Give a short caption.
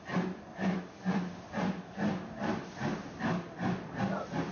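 Steam locomotive at a station: a steady hiss of steam.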